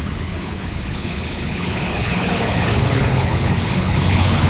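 Steady low rumble of road traffic, growing louder from about two seconds in.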